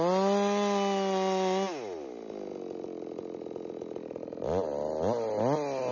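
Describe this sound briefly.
A ported Stihl 660-type big-bore chainsaw cutting through a thick log, held at high revs under load.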